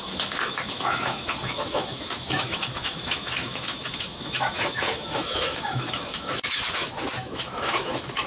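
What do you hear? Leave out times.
Close-up eating sounds: noodles slurped and chewed, with the crackle of small plastic snack wrappers being torn open and handled, many short sharp clicks scattered throughout.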